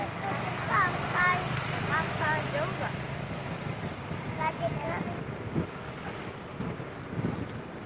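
Motorcycle engine running steadily with wind and road noise while riding. A high-pitched voice calls out briefly a few times.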